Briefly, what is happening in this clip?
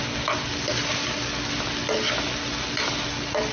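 Fried cauliflower pieces sizzling in oil in a non-stick wok as a wooden spatula stirs and tosses them, the spatula knocking against the pan in repeated sharp clicks.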